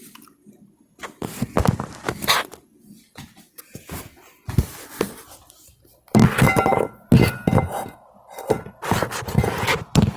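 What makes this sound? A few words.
handling noise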